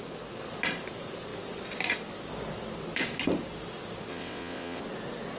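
Four short, sharp light taps over faint room tone: one about half a second in, one about one and a half seconds in, and two close together just past the middle.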